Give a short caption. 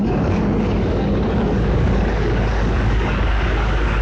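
Miniature toy train running past close by: its locomotive's motor and the carriages rolling on the narrow-gauge track make a loud, steady rumble.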